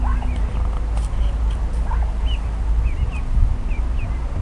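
Ducklings peeping: short, high chirps, a couple a second and irregular, over a low rumble.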